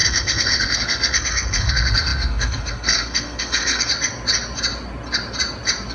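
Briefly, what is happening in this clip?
Wren nestlings begging.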